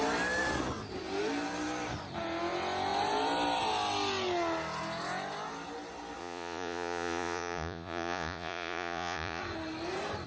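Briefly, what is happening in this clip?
Burnout car's engine revving hard at high rpm, its pitch sweeping up and down again and again as the rear tyres spin and squeal.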